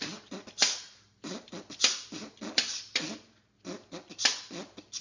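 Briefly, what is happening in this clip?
A person beatboxing: a quick, rhythmic run of mouth-made percussion strokes mixed with short voiced vocal sounds.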